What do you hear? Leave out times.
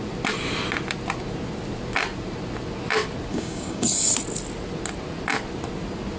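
Rosin-core solder and a soldering iron tip drag-soldering the pins of a flat-pack IC: faint scattered ticks and small pops.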